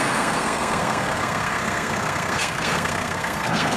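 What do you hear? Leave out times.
2006 New Holland TL90A tractor's four-cylinder turbo diesel running steadily as the tractor drives slowly.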